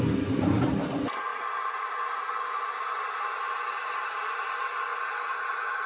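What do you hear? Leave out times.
Toto Drake toilet tank flushing and refilling.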